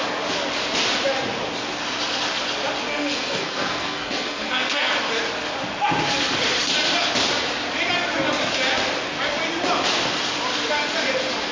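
Sparring in a boxing gym: thuds of gloved punches and footwork on the ring canvas over indistinct voices echoing in a large hall, with one sharp, loud thud about five and a half seconds in.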